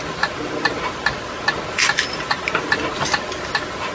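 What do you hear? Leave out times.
Hands handling small foam, plastic and aluminium-can parts on a workbench: scattered clicks and taps with stretches of rustling, and one louder knock late on.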